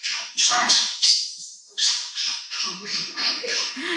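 Baby macaque giving a run of short, high-pitched calls, with a woman's voice talking to it in the second half.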